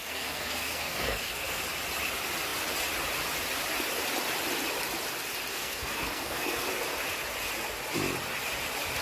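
Floodwater rushing through a street, a steady noise of flowing water that holds even throughout.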